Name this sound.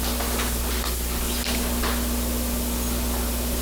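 wire strippers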